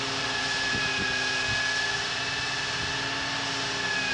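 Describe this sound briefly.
Geoprobe 3100GT drill rig's engine and hydraulics running steadily while its control levers are worked.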